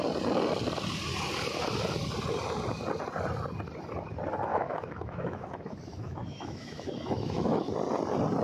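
Wind rushing over the microphone, mixed with engine and road noise from riding along a street on a small motor vehicle. The noise rises and falls unevenly.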